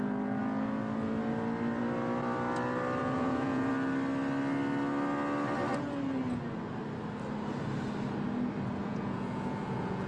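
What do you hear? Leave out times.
Honda Civic Si's four-cylinder i-VTEC engine pulling hard in gear with VTEC engaged, heard from inside the cabin.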